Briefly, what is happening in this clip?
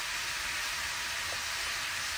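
Bacon-wrapped mini sausages sizzling steadily in a pan as they cook.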